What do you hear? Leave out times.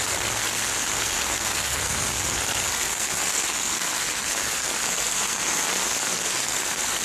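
Heavy rain falling steadily, a dense, even hiss that starts abruptly a moment in.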